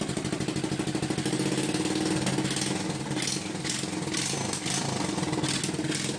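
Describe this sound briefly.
2007 off-brand 125cc ATV's single-cylinder four-stroke engine running loudly, its revs rising and falling.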